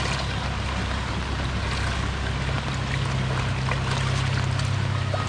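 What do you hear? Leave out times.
Floodwater sloshing and splashing as someone wades through it, over a steady low engine hum.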